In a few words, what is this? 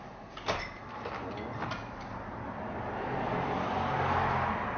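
door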